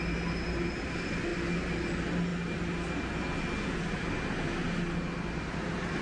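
Toronto Rocket subway train standing at the platform with its doors still closed, giving a steady rumble and hum with a few held tones.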